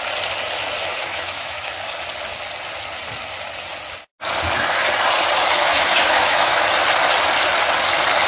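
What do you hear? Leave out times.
Chicken woku in red spice paste sizzling in a pan, a steady hiss.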